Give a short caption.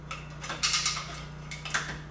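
Hand-operated cable come-along being ratcheted, its pawl and handle clicking and rattling in irregular bursts, with a few short high squeaks, as it pulls tension on two welded aluminum filler rods.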